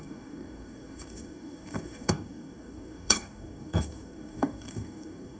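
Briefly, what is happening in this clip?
Raw trout pieces being set by hand into a ceramic bowl: scattered light knocks and clinks against the bowl, with wet handling of the fish in between.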